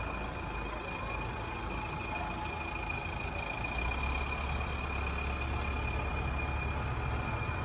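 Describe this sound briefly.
Street traffic: motor vehicle engines running.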